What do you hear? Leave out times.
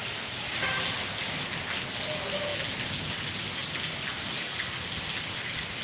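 Steady rain falling and splashing on surfaces, an even hiss with a few sharper drips standing out.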